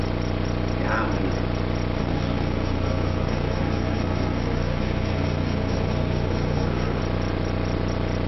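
Steady electrical hum and hiss of the sound system's room tone, with no one speaking; a brief faint sound about a second in.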